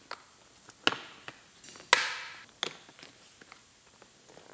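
Plastic retaining tabs of a 2016 GMC Terrain seat cover snapping free as they are popped off the seat back: a string of sharp clicks and snaps, the loudest about two seconds in, then a few faint ticks.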